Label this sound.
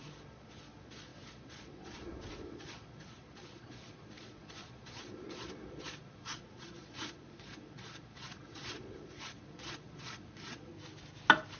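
brush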